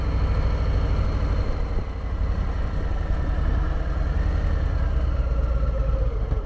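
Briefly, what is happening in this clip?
2019 Harley-Davidson Low Rider's V-twin engine running at low speed, with a strong steady rumble.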